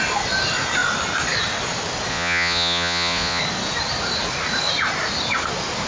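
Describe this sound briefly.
Wild birds chirping and calling over a shrill, steady insect drone.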